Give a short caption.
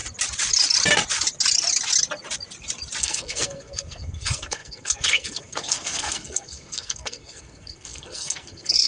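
A marking tool scraping lines into a textured plaster wall along a spirit level held against it, in irregular short scratches with light clicks and taps of the level.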